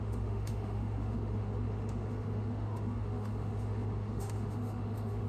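A person chewing a corn dog: faint wet mouth clicks now and then over a steady low hum.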